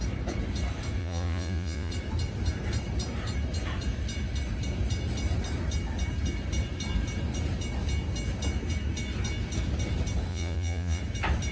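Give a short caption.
Loaded coal hopper cars rolling through a grade crossing: a steady heavy rumble of steel wheels on rail.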